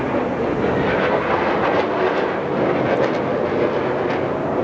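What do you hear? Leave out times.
Thunderbirds F-16 fighter jets flying past with a loud, steady rush of jet noise.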